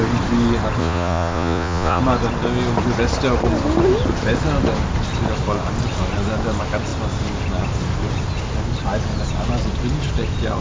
Kiedrich, Deutschland - Gespräch am Parkplatz
Parkplatz Bitter-Eiche
Germany, 20 January 2019, ~16:00